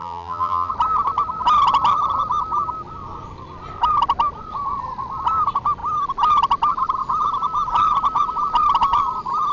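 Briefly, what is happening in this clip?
Zebra doves (perkutut) singing.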